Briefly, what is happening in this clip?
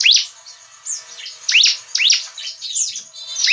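Bar-winged prinia (ciblek) singing: high, rapid trills of fast repeated notes.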